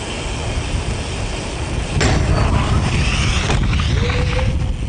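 BMX bike on concrete over a steady low rumble, with a sharp loud clack about two seconds in as it comes down off a concrete ledge, and a second knock about a second and a half later.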